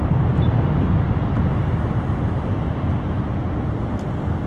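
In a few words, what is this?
jet airliner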